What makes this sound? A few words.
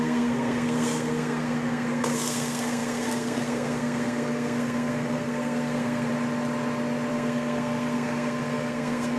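hum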